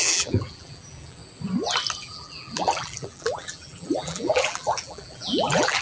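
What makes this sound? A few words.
water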